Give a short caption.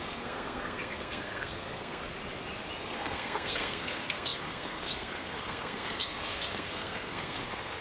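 Steady high insect whine under a rural ambience.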